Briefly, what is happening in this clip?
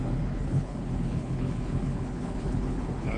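Sea-Doo jet ski engine running at steady cruising speed.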